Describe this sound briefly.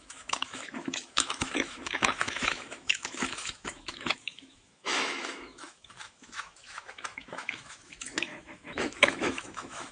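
Close-miked ASMR eating sounds: irregular wet clicks, smacks and slurps of lollipops and candy being licked and sucked, with bursts of crackle. In part a cat licking a squeeze-tube treat.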